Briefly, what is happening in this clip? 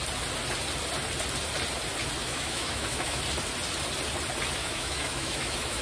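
Heavy rain falling steadily on the roof of a covered porch overhead, an even, unbroken wash of noise.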